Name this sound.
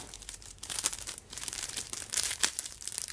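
plastic film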